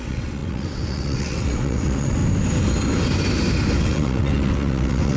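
Freight train of covered hopper and tank cars rolling past, a steady rumble and clatter of wheels on rail. A faint high squeal of wheels comes and goes through the middle.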